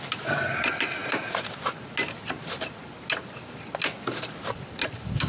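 Hand ratchet wrench clicking in short, uneven strokes as a long bolt is backed out, sharp metallic clicks about every half second to second. A dull low thump comes about five seconds in.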